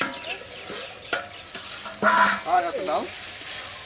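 Vegetables sizzling in a metal karai (wok) as a metal spatula stirs them, knocking and scraping against the pan several times, loudest about two seconds in.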